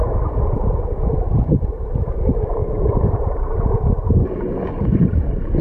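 Low, muffled churning of water heard underwater, with uneven surges, from a swimmer's freestyle strokes with hand paddles.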